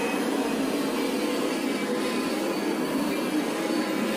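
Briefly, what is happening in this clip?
Kirby G5 upright vacuum cleaner running steadily with its carpet shampoo attachment fitted.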